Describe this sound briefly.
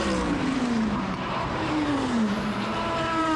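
Several IMSA race cars pass at full speed one after another, a mix of GT cars and prototypes. Each car's engine note falls steeply in pitch as it goes by.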